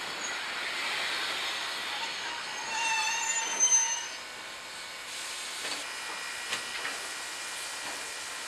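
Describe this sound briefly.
Steam locomotive braking to a stop.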